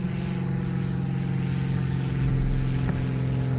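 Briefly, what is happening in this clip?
Steady drone of an engine running at an even pitch throughout.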